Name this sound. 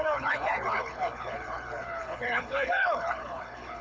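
starting gate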